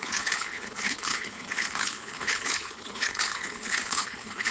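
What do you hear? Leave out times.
Glass marbles clicking and rolling through a motor-driven white plastic marble machine.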